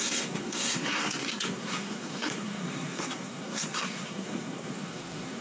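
Rustling and a few light, sharp clicks of small fishing tackle and soft plastic lures being handled. The rustles come in the first two seconds, with clicks about one and a half seconds in and again around four seconds in.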